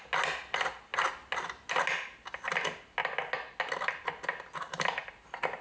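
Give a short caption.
Small rusty steel parts of a manual coffee grinder's top mechanism (acorn nut, crank bar, slotted nut, spring) clicking, scraping and clinking as they are unscrewed and handled by hand.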